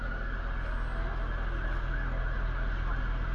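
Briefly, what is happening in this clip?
Emergency vehicle siren.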